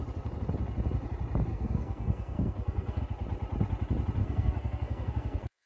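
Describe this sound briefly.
Motorcycle riding along at night, its engine running with wind noise on the microphone.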